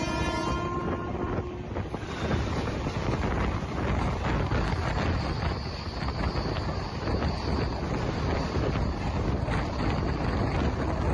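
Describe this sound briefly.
Wind rushing over the microphone at the open door of a moving train of LHB coaches, with the steady rumble of wheels on rail.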